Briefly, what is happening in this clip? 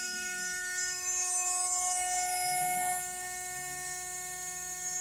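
CNC mill cutting a 3/4-inch-thick, 12-inch metal disk with an end mill under coolant.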